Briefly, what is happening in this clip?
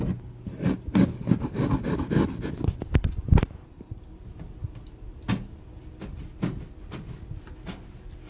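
A small folding pocketknife sawing and slicing through a corrugated cardboard box, with rough scraping and rubbing strokes as the blade is worked along the seams.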